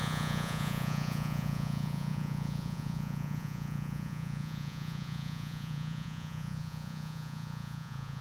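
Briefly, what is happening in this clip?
Z-Beast zero-turn mower's engine running at a steady speed as it tows a lawn sweeper.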